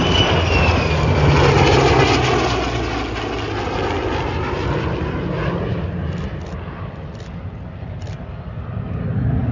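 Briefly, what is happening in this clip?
An F-35A fighter jet passes overhead in formation with a P-38 Lightning and a single-engine propeller warbird.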